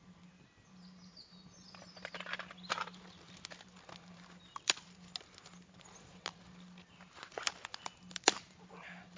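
Wood fire crackling in a small twig stove, with a scatter of sharp cracks, the loudest about five and eight and a half seconds in. A bird chirps faintly about a second in.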